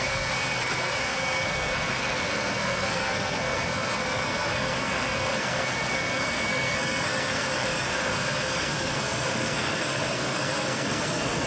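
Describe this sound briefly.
Boeing 777 airliner's twin jet engines running as it taxis past, a steady loud whine with faint high tones.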